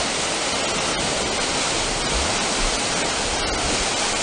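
Whitewater rushing steadily through a concrete spillway channel.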